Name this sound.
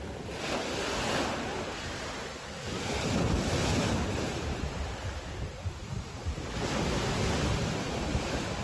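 ocean waves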